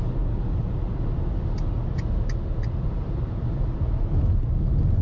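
Car driving at highway speed, heard from inside the cabin: a steady low rumble of road and engine noise, with a few faint clicks about one and a half to two and a half seconds in.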